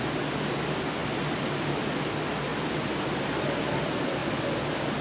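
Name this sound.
noise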